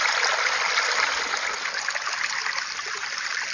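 Rainwater from the previous night running and trickling over the rocks of a flooded hiking trail, a steady even rush that eases slightly toward the end.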